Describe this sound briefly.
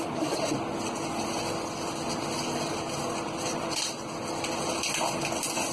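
Hands opening a cardboard box and handling a plastic-wrapped item.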